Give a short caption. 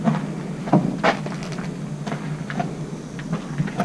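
Footsteps crunching over debris on a littered floor.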